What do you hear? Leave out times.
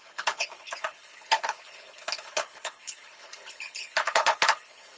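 Sharp squeaks and scrapes of plastic sign letters being pried and pulled off a wall, coming in irregular bursts.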